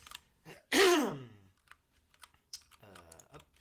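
A single loud cough about a second in, its voice dropping in pitch. Light clicks of typing on a mechanical computer keyboard come before and after it.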